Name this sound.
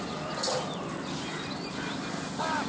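crow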